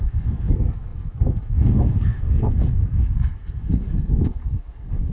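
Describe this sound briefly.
Footsteps of people walking on an artificial-turf pitch, under a heavy low rumble from wind on the microphone.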